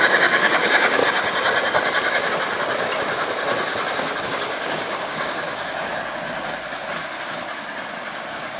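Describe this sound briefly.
O gauge model train, an LNER A4 locomotive hauling a long rake of coaches, running on garden track with a steady clickety-clack rattle of wheels on rail.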